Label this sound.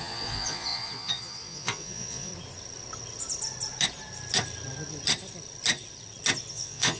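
hammer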